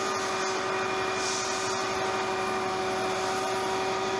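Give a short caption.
GM GT22CW diesel-electric locomotive hauling a loaded freight train, its engine running steadily with a constant whine.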